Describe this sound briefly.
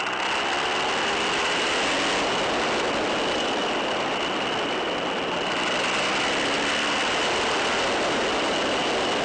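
Wind rushing over the microphone and road noise on a BMW R 1200 GS Adventure riding at speed, with the flat-twin engine underneath, rising in pitch several times as it accelerates.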